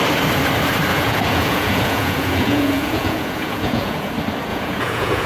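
A KTR700-series diesel railcar running away after passing close by: the engine and wheel noise is loudest at the start and fades over the first couple of seconds to a low rumble. A brief voice-like sound comes near the end.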